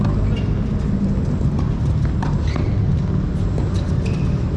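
Tennis ball being struck by rackets and bouncing on a hard court: irregular sharp pocks, with a steady low hum underneath.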